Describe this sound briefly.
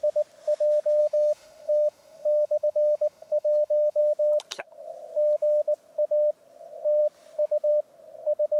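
Morse code (CW) from an amateur radio transceiver's speaker: a single tone just under 600 Hz keyed on and off in dots and dashes at about 15 words per minute.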